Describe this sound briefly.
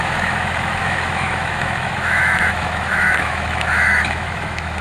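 Mahindra diesel tractor engine running steadily under load as it pulls a rotavator through the soil.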